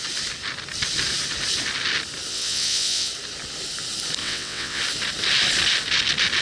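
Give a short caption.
IMOCA 60 racing yacht driving hard through waves.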